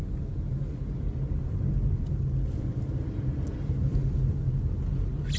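Steady low rumble of a car, heard from inside the cabin.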